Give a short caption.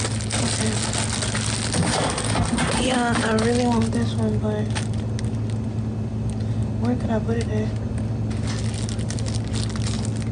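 Plastic shrink-wrap crinkling as wrapped canvas wall prints are handled and shuffled.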